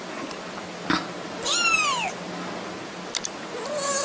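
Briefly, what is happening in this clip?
Very young kittens mewing.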